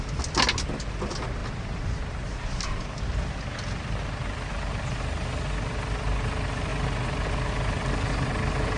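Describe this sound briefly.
Jeep 4x4 driving slowly over a rough forest track.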